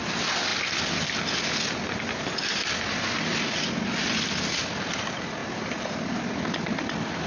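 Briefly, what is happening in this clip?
Wild blueberry (bilberry) shrubs rustling as berries are picked from them, in uneven swells.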